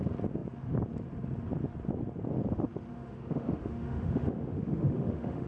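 Wind buffeting the microphone of a camera riding on a moving bicycle, an uneven rumble with the low rolling noise of the ride along paved trail underneath.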